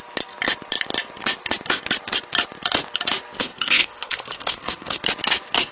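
Oil pan bolts being run out with a cordless impact tool: a quick, irregular run of metallic clicks and rattles, about six to eight a second.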